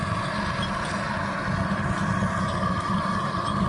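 Steady rushing noise of a gas burner firing under a large aluminium pot of tea on the boil.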